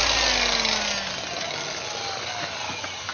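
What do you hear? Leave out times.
Handheld polisher with a foam pad running steadily against a headlamp lens, polishing out the haze left by wet-sanding.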